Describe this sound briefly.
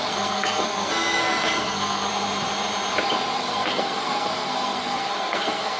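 Telion Rock V3.0a 3D printer's stepper motors whining in tones that shift in steps as the print head moves across the bed during automatic bed mapping, over a steady hum.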